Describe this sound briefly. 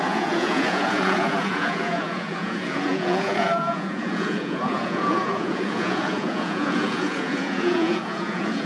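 Several motocross bikes racing together, their engines revving up and down without a break as the riders open and close the throttle over the track.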